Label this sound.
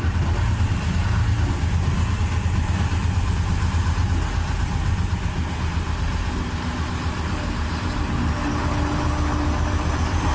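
vehicle engine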